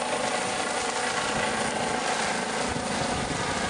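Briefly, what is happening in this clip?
Eurocopter EC 135 twin-turbine police helicopter with a shrouded Fenestron tail rotor, running at flight power as it lifts off from the grass, hovers and climbs away. It makes a loud, steady turbine whine over the rotor noise throughout.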